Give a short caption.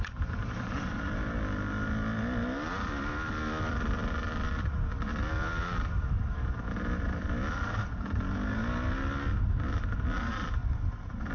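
Kawasaki KDX 220 two-stroke single-cylinder dirt bike engine, heard up close from the bike, revving up and down continuously as it is ridden over a rough trail.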